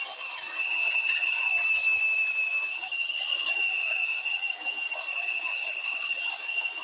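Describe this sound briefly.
A power tool's motor running with a steady high-pitched whine over a rough cutting noise, taking material off a part of a DeWalt DCS573 circular saw to bring it back in line.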